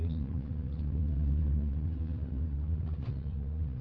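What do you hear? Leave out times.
Upper-deck interior of a moving double-decker bus.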